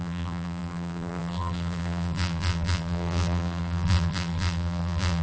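Camera shutters clicking in quick bursts, runs of three or four shots about four a second, starting about halfway through. A steady low hum runs underneath.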